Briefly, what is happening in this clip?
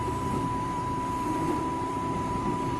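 LVD Strippit V20 CNC turret punch press running through its program: a steady low hum with a constant high whine over it, and no distinct punch strikes.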